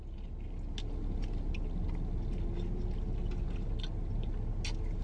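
A person chewing a big bite of burger, with a few short wet mouth clicks, over a steady low rumble inside the car.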